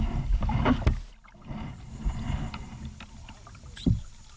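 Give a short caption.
Kayak paddle strokes.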